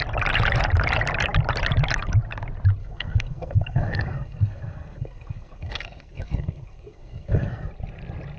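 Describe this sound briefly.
Air bubbles bubbling and gurgling underwater around a diver, heard through the camera housing, in dense irregular surges with sharp clicks and knocks.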